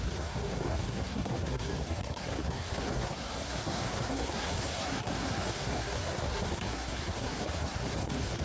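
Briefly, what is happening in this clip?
Rough Baltic Sea surf breaking and washing over the concrete tetrapod blocks of a breakwater in a steady, dense rush. Strong wind buffets the microphone, adding a heavy low rumble.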